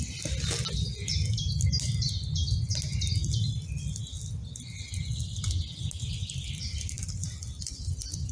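Wood campfire crackling with irregular sharp pops, the loudest about two seconds in, while birds give short chirps in the background over a low steady rumble.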